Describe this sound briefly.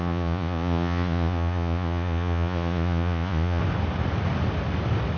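Loud, even wind rush over the microphone of a motor scooter being ridden along a road, with the scooter's engine and tyre noise mixed in underneath.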